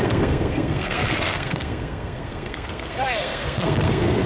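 Aerial firework shells bursting: a loud boom at the start that rumbles and echoes away, then a second loud boom near the end.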